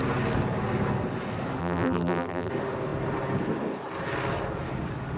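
Police helicopter flying overhead: a steady rotor and engine drone that eases slightly after about halfway.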